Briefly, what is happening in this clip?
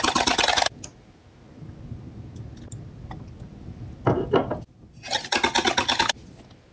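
Wire whisk beating a runny egg mixture in a stainless steel bowl.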